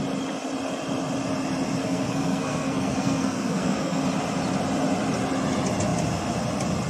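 Diesel engine of a tipper truck running steadily as the truck drives slowly, with a constant low hum.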